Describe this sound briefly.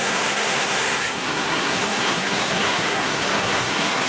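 Heavy tropical-storm rain pouring down, a loud steady rushing hiss, mixed with wind buffeting the microphone. The noise shifts abruptly a few times.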